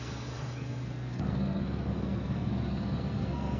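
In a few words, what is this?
traffic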